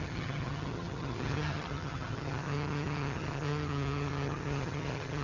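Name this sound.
snowmobile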